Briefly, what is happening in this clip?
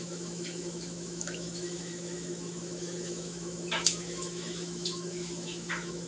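Metal kitchen tongs clicking and knocking as they lift egg-washed chicken pieces out of a bowl: a few sharp clicks.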